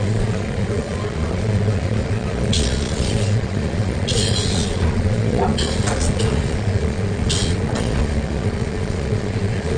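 A metal spoon clinking and scraping against a stainless steel pan as pieces of pork are lifted out of their cooking liquid, in several short bursts over a steady low hum.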